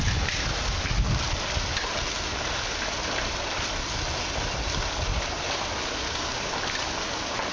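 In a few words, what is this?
hail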